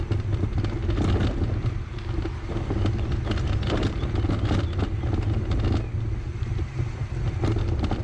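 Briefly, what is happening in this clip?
Steady wind buffeting and road rumble from a bicycle rolling along a paved path, with scattered small clicks from bumps.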